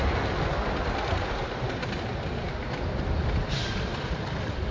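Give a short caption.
PATH rapid-transit train running on the rails.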